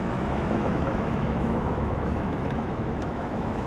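Steady outdoor background noise, an even low rumble and hiss with no single clear source.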